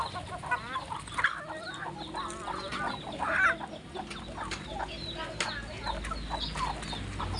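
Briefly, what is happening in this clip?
A flock of free-range village chickens (ayam kampung) clucking as they feed.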